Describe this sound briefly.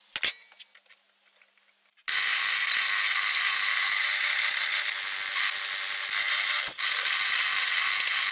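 Electric drill with a twist bit boring through a steel hinge strap.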